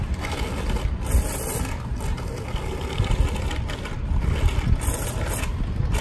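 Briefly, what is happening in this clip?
Bicycle tyres rolling and rattling over a rough paved path, with wind rumbling on the microphone and a few small knocks.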